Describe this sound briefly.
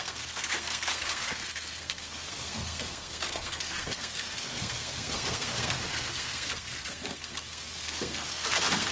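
High-pressure water jet blasting hardened concrete off the inside of a truck mixer drum: a loud, steady rushing hiss dotted with sharp cracks and clatter as concrete breaks away. A low steady drone runs underneath.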